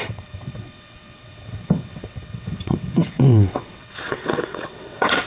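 Light clicks, taps and small scrapes of containers and tools being handled while mixing epoxy, with a short falling tone about three and a half seconds in and a sharp click a little past five seconds.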